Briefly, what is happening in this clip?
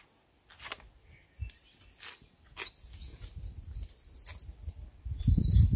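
Knife scraping and spreading cream cheese on a toasted bagel: scattered short scrapes and light clicks.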